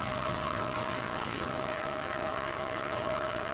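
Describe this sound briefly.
Freight train's trailing diesel locomotives and cars running away along the track.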